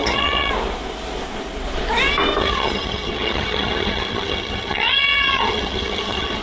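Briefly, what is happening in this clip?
Domestic cats meowing.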